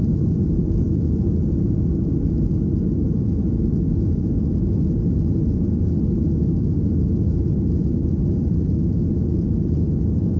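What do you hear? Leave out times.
Cabin noise inside a Boeing 737 climbing out just after takeoff: the jet engines at climb power and the rushing airflow make a loud, steady, low rumble that does not change.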